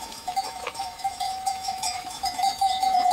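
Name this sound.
animal bells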